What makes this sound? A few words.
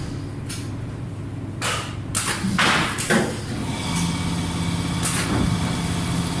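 welding machine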